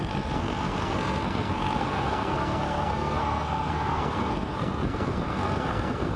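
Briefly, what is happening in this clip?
Single-cylinder 450 ATV engine running steadily at cruising speed, heard from the handlebars, with a hiss of wind and tyre noise.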